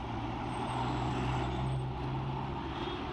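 Road traffic passing close by, with a heavy vehicle's low engine hum that swells about a second in and then eases off.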